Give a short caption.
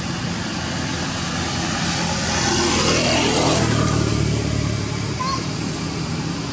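A motor vehicle passing by.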